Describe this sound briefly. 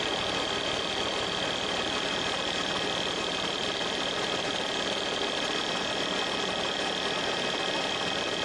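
Steady engine noise: a constant hiss with a high, even whine, unchanging throughout.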